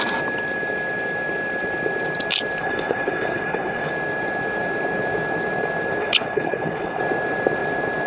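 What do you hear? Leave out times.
Freshly lit paper-and-pine-kindling fire burning in a wood stove with its door cracked open.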